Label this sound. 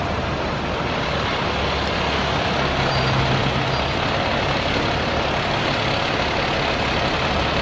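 fire truck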